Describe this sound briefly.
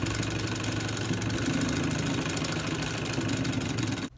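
Vintage Singer 66K sewing machine stitching back and forth through denim to darn it.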